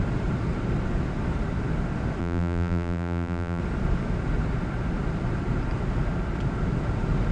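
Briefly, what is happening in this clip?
Steady road noise of a car driving at highway speed: low tyre rumble and engine hum, unchanging throughout.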